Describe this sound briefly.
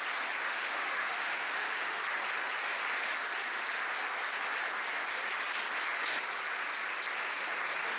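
Audience applauding at the close of a talk, a dense and even clapping that keeps going without letting up.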